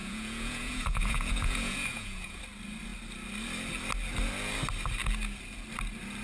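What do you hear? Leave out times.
Can-Am 500 XT ATV engine revving up and falling back over and over as it climbs a rough forest trail, with sharp knocks as the machine jolts over roots and rocks.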